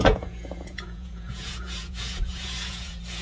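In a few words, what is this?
rag rubbing wood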